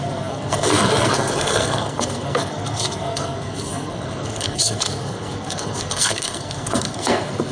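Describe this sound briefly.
Green floral tape pulled off its roll with a soft rustle.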